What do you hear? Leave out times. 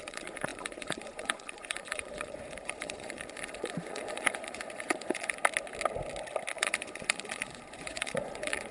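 Muffled underwater sound picked up through a camera's waterproof housing: a low, even wash of water with scattered small clicks and crackles.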